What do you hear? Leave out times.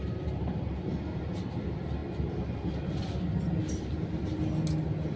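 Inside a moving air-conditioned bus: the engine's steady low rumble and hum.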